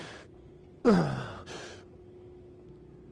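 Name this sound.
breathing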